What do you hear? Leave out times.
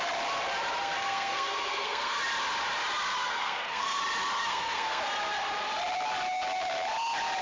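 A school gym crowd shouting and cheering loudly and without a break, many voices overlapping in the hall's echo, urging on a wrestler who has his opponent down on the mat.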